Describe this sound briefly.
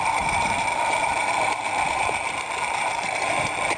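Hydraulically driven rotary hoe running with its tines churning through clay and volcanic ash soil, over the steady drone of its hydraulic drive.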